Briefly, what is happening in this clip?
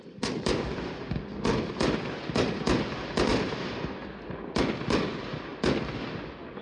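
Fireworks display: a fast volley of aerial shells launching and bursting.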